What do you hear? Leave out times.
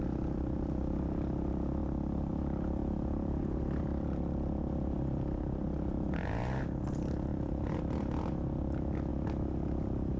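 ATV engine running under way, its pitch rising and falling with the throttle, with scattered knocks and rattles as the machine rides over bumps in the trail.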